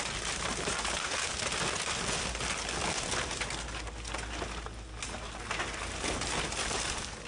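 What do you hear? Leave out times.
Excavator bucket crushing and tearing apart a wooden shed: boards cracking and splintering.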